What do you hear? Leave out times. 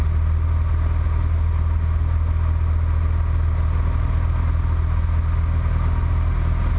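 Single-engine light aircraft's piston engine and propeller, heard as a steady drone inside the cabin with airflow noise.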